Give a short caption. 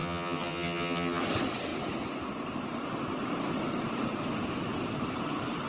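Small surf breaking on a sandy beach, a continuous rush of waves with foam washing up the shore.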